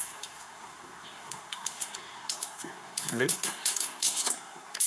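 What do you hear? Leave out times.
British one-penny coins clinking against each other as a handful is picked up and turned over by hand, in scattered clusters of quick, light clicks.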